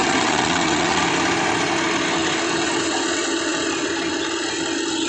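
Yanmar AG600 rice combine harvester running steadily while it cuts, a steady engine hum with a held low tone. It grows slightly fainter in the second half as the machine moves away.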